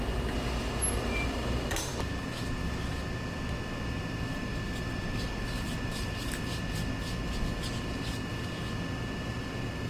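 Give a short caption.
Steady hum of bakery machinery with a few thin high tones, under scattered light knocks of baking trays and dough being set down.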